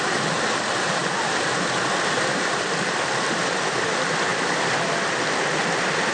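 Shallow, fast-flowing river rushing and splashing over a rocky bed as a steady, unbroken rush of white water.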